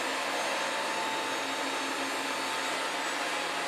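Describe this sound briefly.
RIDGID 535 pipe threading machine running steadily, its universal motor giving a constant whine as it spins the pipe while threads are cut.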